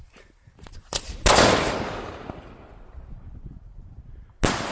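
A Lidu 4-inch willow aerial shell firing. The mortar lift gives a loud bang about one and a half seconds in, and the shell bursts in the sky about three seconds later. Each bang is followed by a long fading echo.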